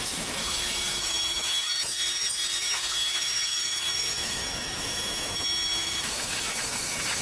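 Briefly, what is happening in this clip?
Hydroforming tee press for 24-inch pipe running: a steady, loud hiss with several high, steady whining tones from its hydraulic system, while the upper die closes on the pipe.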